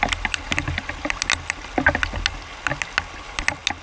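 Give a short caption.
Fast river water rushing over rocks close to the microphone: a steady rush with a low rumble beneath, dotted all through with many sharp, irregular splashes.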